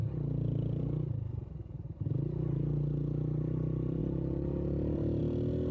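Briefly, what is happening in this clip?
A vehicle engine pulling through its gears.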